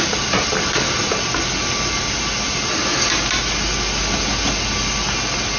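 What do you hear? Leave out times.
A steady high hiss with scattered light clicks and taps from metal feeding tongs holding a rat against a plastic rack tub and its bedding.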